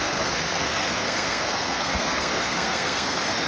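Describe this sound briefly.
Waterfall rushing.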